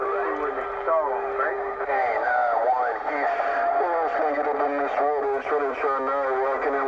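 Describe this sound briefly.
Cobra 148GTL CB radio's speaker receiving skip transmissions on channel 6 (27.025 MHz): tinny, garbled voices over static.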